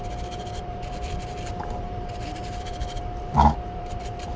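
Logic board being slid and shifted by hand on the bench under the microscope: short bursts of rapid, fine scratchy ticking, with one brief dull knock about three and a half seconds in. A thin steady tone hums underneath throughout.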